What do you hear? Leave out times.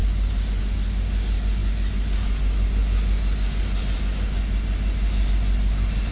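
Freight train of tank cars rolling past with a steady low rumble of wheels on rail, a Union Pacific SD70ACE diesel locomotive among them.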